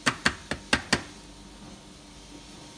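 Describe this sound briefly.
Hario Coffee Mill Mini hand grinder being handled after grinding: sharp plastic and glass clacks and knocks as the grinder body is worked off its glass grounds jar and the parts are set down on the counter.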